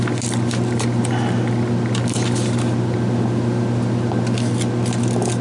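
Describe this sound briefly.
Paper word stickers being peeled off their backing sheet and the sheet handled: scattered small clicks and crinkles, over a steady low hum.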